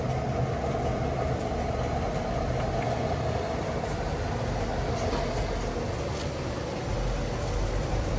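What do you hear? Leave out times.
Gas pump dispensing gasoline into a car: a steady hum and rush of fuel flow.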